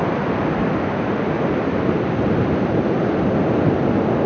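Ocean surf breaking and washing up a sandy beach, a steady rushing noise with no single wave standing out.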